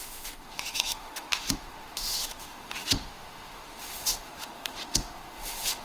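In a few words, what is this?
scissors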